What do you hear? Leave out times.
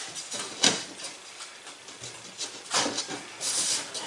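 A few light knocks and taps as a thin board back panel is set into the back of a wooden picture frame and pressed down by hand, with soft handling sounds between them.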